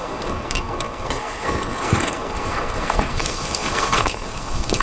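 Small cardboard box being torn open by hand: irregular sharp snaps, crackles and scrapes of cardboard and packaging.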